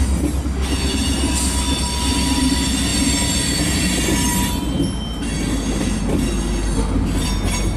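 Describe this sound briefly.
Freight train of tank cars rolling past, the steel wheels rumbling steadily on the rails, with thin high-pitched squealing from the wheels on the rail.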